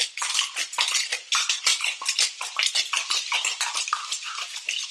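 Copper cocktail shaker shaken hard, holding a gin sour of gin, lemon juice, muddled blueberries and egg white: a fast, continuous clatter of the contents striking the shaker's walls. The shaking froths up the egg white.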